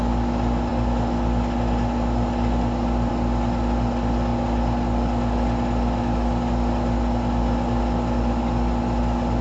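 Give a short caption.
A steady machine hum made of several constant tones over an even noise, with no change in level or pitch.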